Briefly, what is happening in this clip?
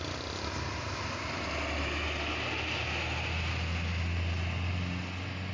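Intercity coach bus driving past close by.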